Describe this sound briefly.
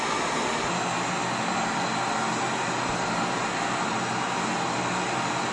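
Steady hiss of a handheld butane gas torch flame brazing a refrigerant leak on a window air conditioner's copper coil.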